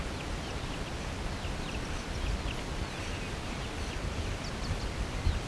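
Chicks peeping: many short, high peeps in quick succession, over a low rumble.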